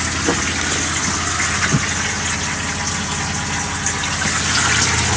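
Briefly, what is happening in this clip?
Motorhome freshwater pump running with a steady hum while water runs from the kitchen tap into a steel sink, as air is being pushed out of the water system. A few light knocks come through.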